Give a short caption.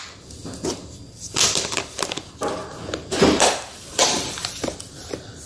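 Plastic lunch box being closed.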